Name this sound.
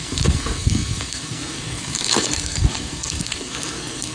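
booster pack wrapper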